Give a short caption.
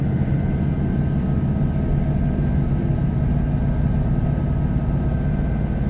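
MAN NG 313 articulated city bus heard from on board, its diesel engine running steadily.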